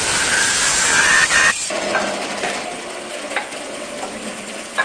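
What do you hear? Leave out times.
Bandsaw cutting through a chestnut-wood handle blank.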